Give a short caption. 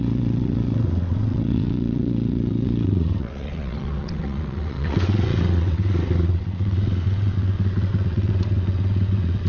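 Motorcycle engine running under way, its note wavering as the throttle is opened and closed.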